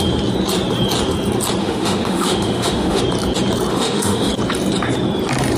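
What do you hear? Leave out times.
Close-up eating sounds: someone chewing mouthfuls of chicken biryani eaten by hand, with many scattered sharp clicks.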